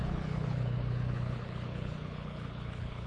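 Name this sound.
vehicle engine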